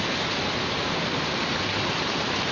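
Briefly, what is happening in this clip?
Heavy rain falling steadily on a concrete yard, an even, unbroken hiss.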